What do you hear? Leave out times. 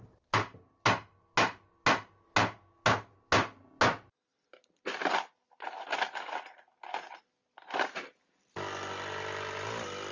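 Groups of sharp knocks on wood.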